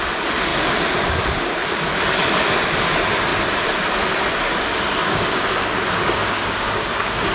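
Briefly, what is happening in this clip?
Fast-flowing canal water rushing steadily past the bank.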